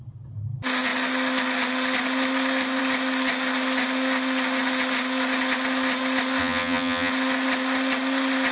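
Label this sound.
blender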